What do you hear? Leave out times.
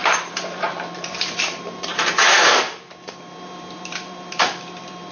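Hand tools clicking and clinking on steel suspension parts as a coilover shock is bolted into a car's front suspension, with runs of quick ratchet-wrench clicks. A steady low hum runs underneath.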